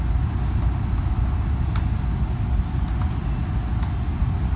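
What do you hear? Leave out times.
Slow, irregular typing on a computer keyboard: scattered single key clicks over a steady low background hum.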